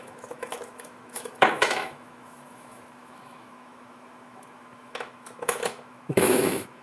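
Small metal clinks and clicks of the tiny cans in a miniature 1:6 scale Coca-Cola vending machine being handled and loaded, with one ringing clink about one and a half seconds in. More light clicks and a short rattle follow near the end.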